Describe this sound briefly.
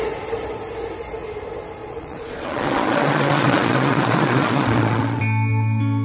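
Chuo Line E233 series electric commuter train running past at close range.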